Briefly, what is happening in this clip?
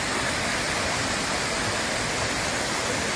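Steady rush of white water cascading over rocks at a small waterfall.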